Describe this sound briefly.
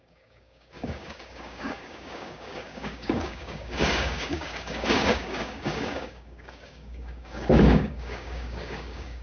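Rustling and handling noises with scattered knocks as an aftermarket exhaust can is unpacked.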